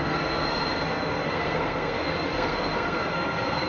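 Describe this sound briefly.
Pacific National 81 class and BL class diesel-electric locomotives, both with EMD two-stroke engines, running at low power as they move slowly along the track. A steady engine rumble sits under continuous high-pitched whines.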